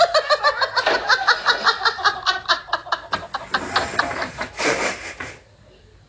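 A person laughing hard: a rapid run of high-pitched 'ha' pulses that slide down in pitch and tail off, followed by a short breathy, hissing burst about four and a half seconds in.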